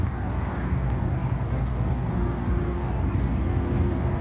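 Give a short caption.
John Deere 9870 STS combine's six-cylinder diesel engine running steadily at a constant speed.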